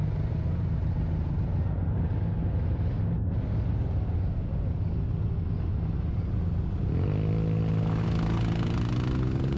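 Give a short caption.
Side-by-side UTV engine running steadily as it drives through shallow floodwater on a sandy trail.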